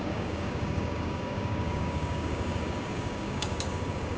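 Steady whirring background noise of a workshop, like an electric fan running, with a faint steady high tone. Two short ticks come about three and a half seconds in.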